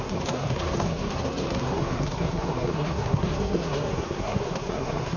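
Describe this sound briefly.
Patrol car driving on a snowy road, heard from inside the cabin: a steady low engine and road rumble, with a few short clicks and knocks at irregular moments.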